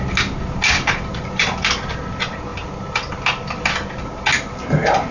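Scattered light metallic clicks and taps as a small sheet-metal firebox tray is worked into the brass chassis of a Birmingham Dribbler toy steam locomotive. The sharpest click comes about a second in.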